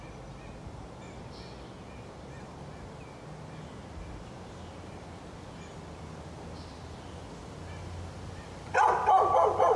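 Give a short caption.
A dog barking in short runs of quick barks.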